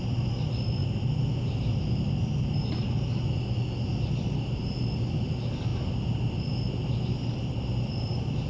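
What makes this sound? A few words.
crickets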